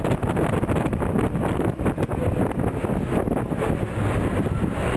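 Wind buffeting the microphone from a moving vehicle, with road rumble and frequent small knocks.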